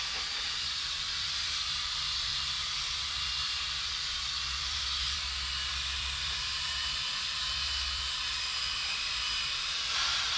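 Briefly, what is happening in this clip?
Variable-speed electric drill spinning a foam cutting pad against a plastic headlight lens to work in cutting compound.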